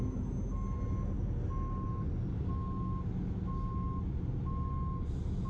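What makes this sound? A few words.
backup alarm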